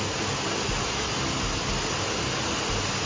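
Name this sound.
noise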